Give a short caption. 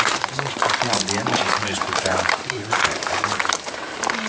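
Continuous irregular rustling and crackling clicks of a handheld camera being carried and handled on the move, close on its built-in microphone.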